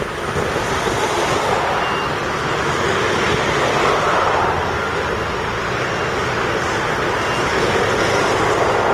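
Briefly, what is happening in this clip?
Diesel engines of heavy earthmoving plant (articulated dump trucks, a soil compactor and a crawler dozer) running and moving on a muddy site. A steady low engine hum.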